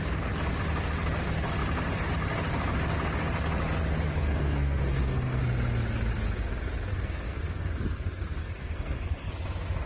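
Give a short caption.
Claas Crop Tiger 40 combine harvester running at work, a loud steady engine and machinery drone.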